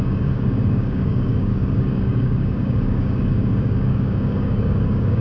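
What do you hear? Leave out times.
Piper PA-46 Malibu's piston engine and propeller droning steadily at low power during the landing.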